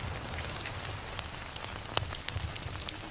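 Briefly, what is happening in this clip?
Ambient soundscape of steady crackling hiss with scattered sharp clicks over an uneven low rumble.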